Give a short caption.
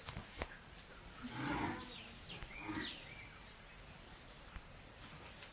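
Steady high-pitched chirring of insects.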